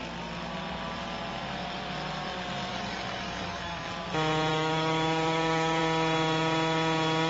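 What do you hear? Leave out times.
Chainsaw ripping lengthwise along the top of a peeled log to cut a flat.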